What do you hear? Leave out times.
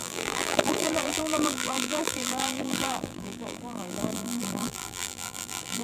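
Hand scrubbing the inside of a soot-blackened metal cooking pan with a wet, gritty paste: quiet, repeated rough rubbing strokes of grit on metal, which strip the soot off. Faint voices in the background.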